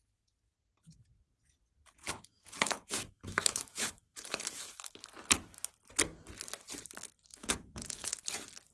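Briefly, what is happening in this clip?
Hands kneading and squeezing a large mass of glossy slime with makeup and glitter mixed in, making dense sharp pops, crackles and sticky tearing sounds.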